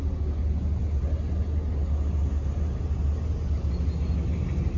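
Engines of classic American cars rolling slowly past in a line: a steady, deep engine rumble with no revving.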